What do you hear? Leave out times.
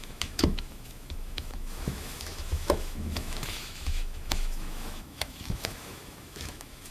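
Crinkling and rustling of a clear plastic sticker sheet being handled, with scattered small sharp clicks and taps as stickers are picked off with tweezers and pressed onto a paper journal page.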